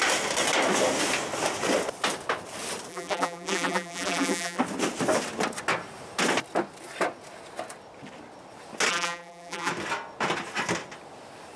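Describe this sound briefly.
Thin rolled sheet-metal stove pipe for a titanium wood stove being rolled and worked into its tube.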